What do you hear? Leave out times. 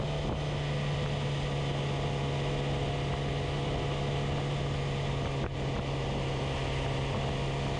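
Yamaha YZF-R6 inline-four sport-bike engine running under way at fairly steady revs.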